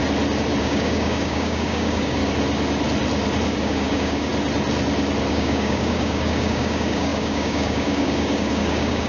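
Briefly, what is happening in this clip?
Ford 351 Windsor V8 idling steadily.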